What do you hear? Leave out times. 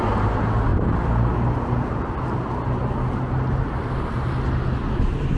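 Road traffic.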